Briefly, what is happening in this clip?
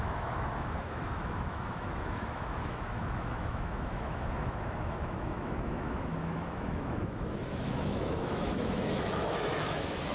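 Dassault Mirage 2000 jet passing overhead, its single turbofan engine loud throughout.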